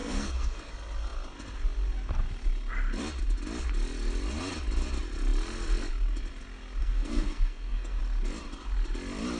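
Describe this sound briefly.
Dirt bike engine revving up and down over and over as the throttle is worked.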